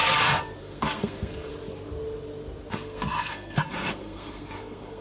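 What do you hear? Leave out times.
Hands folding and rolling soft bread dough on a floured countertop.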